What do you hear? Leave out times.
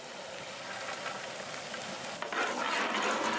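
Chopped onions sizzling in hot melted butter in a large metal cooking pot.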